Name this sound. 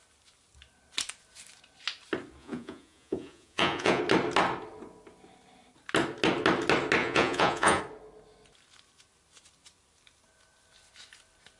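revolver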